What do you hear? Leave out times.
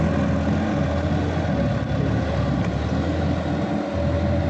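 Sonalika DI-50 RX tractor's diesel engine running steadily under load while its rear rotary tiller churns through flooded paddy mud. The sound eases slightly as the tractor moves away.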